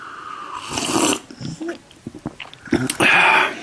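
A man slurping a sip of hot tea, the drawn-in air growing louder just over a second in, with small mouth and cup clicks after it. A short, louder breathy burst of air follows about three seconds in.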